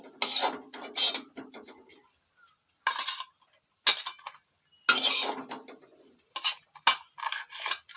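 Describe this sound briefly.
Steel kitchen utensils clattering: a ladle or spatula knocking and scraping against steel pots and woks in irregular spells.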